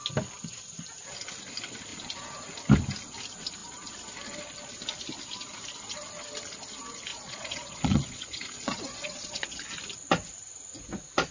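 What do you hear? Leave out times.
Water running and splashing.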